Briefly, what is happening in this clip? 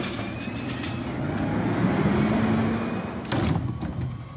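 Heil Rapid Rail automated side-loader garbage truck running while its hydraulic arm grabs a trash cart, lifts it and dumps it into the hopper, with a steady hydraulic whine and metal clanks over the engine's rumble.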